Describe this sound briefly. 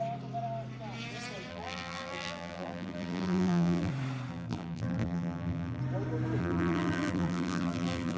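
SUPER GT race cars at racing speed.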